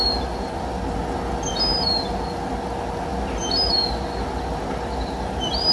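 A small bird singing a short, high phrase of a few quick notes, repeated about every two seconds, faint against quiet evening background with a steady low hum.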